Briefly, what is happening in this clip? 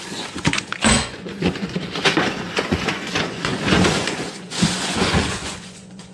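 Rustling and crinkling of a cardboard shipping box and plastic packaging being handled and unpacked.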